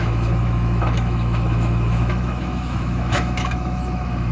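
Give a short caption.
JCB 3DX backhoe loader's diesel engine running steadily under load while the backhoe digs soil and dumps it into a tipper truck, with occasional sharp knocks and clatters.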